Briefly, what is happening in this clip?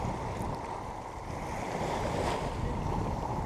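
Steady rush of wind on the microphone mixed with small waves lapping at a lake shore, starting abruptly a moment in.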